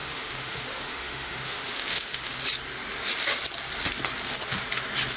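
Stiff diamond painting canvas being handled and pressed flat, its plastic-coated surface crackling and clicking irregularly, busier in the second half.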